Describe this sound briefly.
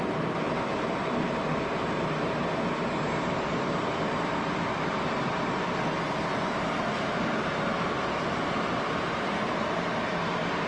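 1941 Axelson 14x30 engine lathe running steadily under power, an even machine noise with a faint steady gear whine over it.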